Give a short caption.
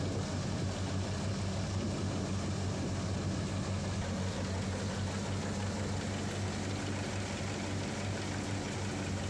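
Tractor-driven wheat thresher running steadily as wheat sheaves are fed in: a steady tractor engine hum under the even rushing whir of the threshing drum.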